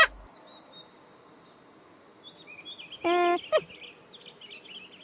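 Background birdsong chirping faintly, with a short squeaky sound right at the start and a brief, steady hooting tone a little past the middle, which is the loudest sound.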